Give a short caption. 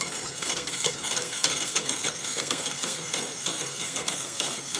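Metal wire whisk beating a liquid mixture in a stainless steel pot.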